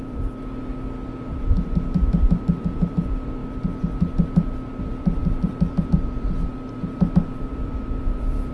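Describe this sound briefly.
A pen drawing on paper close to the microphone.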